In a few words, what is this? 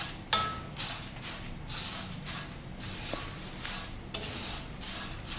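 stirring food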